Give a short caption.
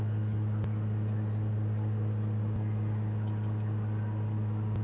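Sumitomo SH210 amphibious excavator's diesel engine running at a steady pitch, heard from inside the operator's cab, with a few light clicks.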